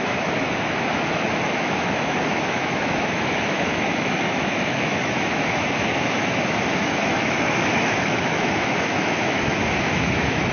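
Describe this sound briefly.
Fast-flowing floodwater rushing steadily over a flooded field and bank.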